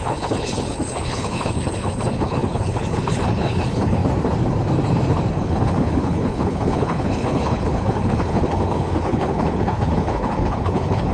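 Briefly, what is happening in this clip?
Narrow-gauge passenger coaches rolling past close by, wheels clicking over the rail joints with brief high wheel squeal.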